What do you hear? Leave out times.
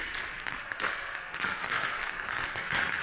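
New Year's fireworks and firecrackers going off in many places at once: a dense, unbroken crackle of bangs and pops.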